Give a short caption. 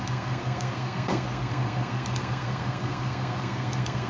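Scattered light computer mouse clicks over a steady low hum.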